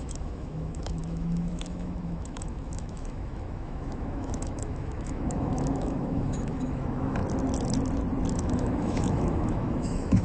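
A hand patting and smoothing glazed, wet bread dough: soft sticky squishing with many small crackling ticks as the palm and fingertips lift off the dough surface. One sharp knock near the end.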